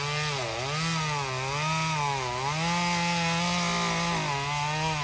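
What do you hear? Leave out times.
Gas chainsaw cutting up pecan limbs, its engine pitch rising and dipping again and again as the chain bites into the wood and frees up.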